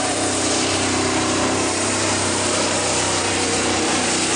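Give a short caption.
1985 Mack Superliner's V-8 diesel with four turbochargers, run at full throttle while pulling a weight sled. It runs loud and steady.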